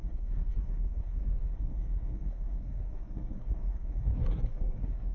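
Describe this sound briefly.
Steady low rumble of a car driving on a highway, picked up by a dashcam microphone inside the cabin: engine, tyre and road noise.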